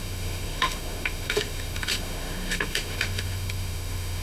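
Light, irregular metallic clicks, about eight of them, as small steel needle rollers are pushed into place in the pilot bearing bore of a T-90 transmission's main gear.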